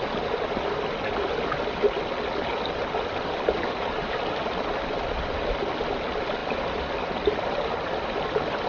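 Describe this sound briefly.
Small moorland stream trickling and splashing over rocks in a steady wash of water.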